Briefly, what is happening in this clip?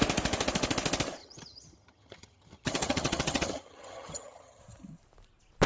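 Battle gunfire.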